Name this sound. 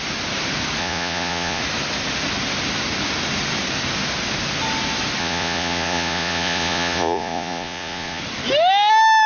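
waterfall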